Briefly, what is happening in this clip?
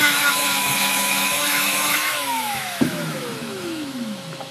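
Electric power tool running with a steady motor hum and rush.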